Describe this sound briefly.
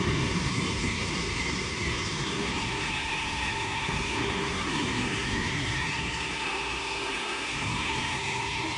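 Small FPV quadcopter's electric motors and propellers whining, several tones rising and falling together as the throttle changes, with a rushing of air under them that swells and fades.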